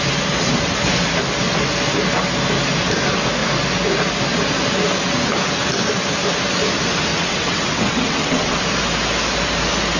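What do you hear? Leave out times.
Automatic motor-oil jug filling, capping, induction-sealing and labeling line running: a steady hiss of machinery noise with a few faint ticks.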